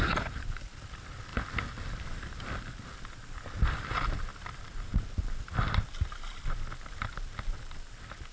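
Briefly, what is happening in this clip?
Water splashing and sloshing as a hooked zander is played and landed at the edge of the water, with wind rumbling on the microphone.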